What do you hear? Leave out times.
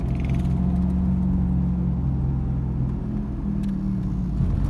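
Inside a moving car's cabin: a steady low humming drone, the 'mmm' sound, over the road noise, with a few small clicks. It comes from the rear left wheel, which the mechanic takes for a worn rear wheel bearing.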